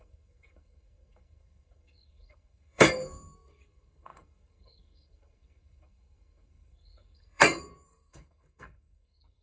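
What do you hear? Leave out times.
Hammer striking a punch held on a newly cast malleable-iron sawmill guide rail, marking the hole centres for drilling.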